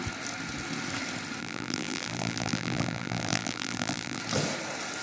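Water from a garden hose spraying and splashing onto a sheet of old linoleum, with a brush scrubbing the wet surface.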